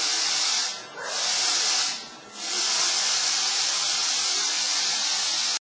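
Loud, steady hiss in three long stretches separated by two brief dips, cutting off abruptly near the end.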